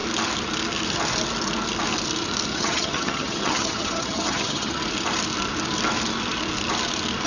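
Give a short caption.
Shrink sleeve labeling machine running steadily: a constant mechanical hum from its motors and sleeve-feed rollers, with frequent rapid clicks and clatter as aerosol cans move along the conveyor.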